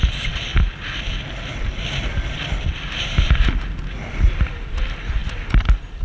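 Horse cantering on a sand arena, its hooves thudding in an uneven rhythm, with wind rushing over a rider-mounted action camera's microphone. The heaviest thuds come about three and a half and five and a half seconds in.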